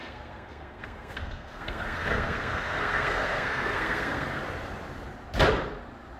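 Large glass sliding door panel rolling along its track with a rising and falling rush, then hitting its stop with one sharp bang about five and a half seconds in. A couple of light clicks come before the roll.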